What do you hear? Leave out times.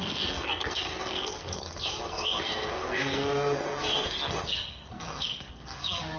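Horse lying flat asleep in its stall, letting out low groaning vocal sounds in its sleep.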